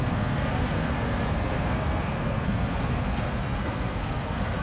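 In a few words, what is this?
road traffic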